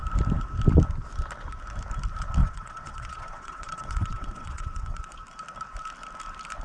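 Spinning reel being cranked to retrieve a lure: a dense run of fine gear clicks over a steady high whine, with irregular low thumps.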